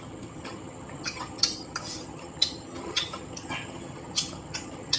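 Chopsticks and a spoon clicking lightly against ceramic bowls and plates while food is picked up: about a dozen short, sharp clicks at irregular intervals over a faint steady room hum.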